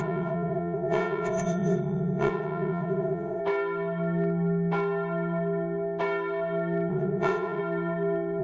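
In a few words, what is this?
church bell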